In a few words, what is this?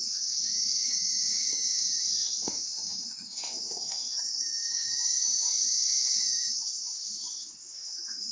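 insects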